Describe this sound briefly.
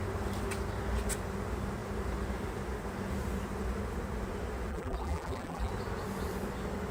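Honeybees of a nuc colony buzzing in a steady, continuous hum during a hive inspection.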